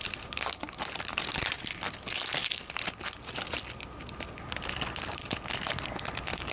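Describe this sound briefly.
Clear plastic packaging crinkling as hands pull it open off a toy's ice-cream-cone container, with dense, irregular crackles throughout.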